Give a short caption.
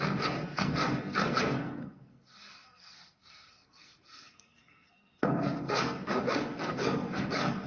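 Rapid back-and-forth scraping strokes of a hand tool cutting hardened wood filler of adhesive and sawdust flush with a wooden door frame.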